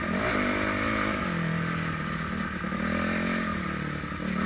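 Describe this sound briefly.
Dirt bike engine running, its pitch rising and falling as the throttle opens and closes.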